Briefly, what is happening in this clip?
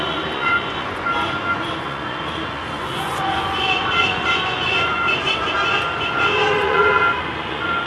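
Many car horns honking in overlapping short and long blasts at several pitches, over a bed of traffic noise: the celebratory honking of a car parade after a football win.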